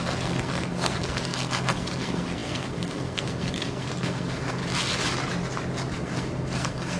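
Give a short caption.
Kitchen paper towel rustling and crinkling in repeated bursts as it is crumpled and rubbed over a warmed wax-seal melting spoon, wiping off the leftover sealing wax, with a couple of light clicks.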